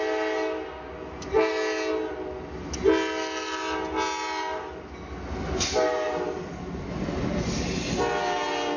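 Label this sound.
freight train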